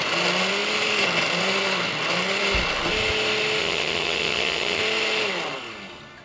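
Countertop electric blender puréeing soaked dried chiles, roasted tomatoes, onion and garlic into a red salsa. The motor's pitch dips and recovers about once a second while the chunky load churns, then holds steady and higher as the mix turns smooth. Near the end it winds down as it is switched off.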